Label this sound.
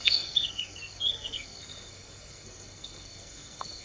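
bird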